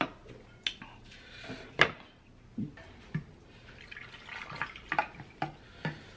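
Juice poured from a plastic pitcher into a tumbler, splashing in two stretches, among sharp knocks and clinks of a drink can being set down and cups and lids handled.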